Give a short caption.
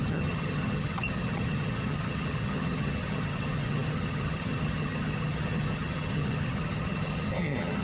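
Pontiac G6 engine held at a steady raised speed of about 2,500 rpm for a charging-system test, with a rattle from underneath that may just come from the way the car is parked.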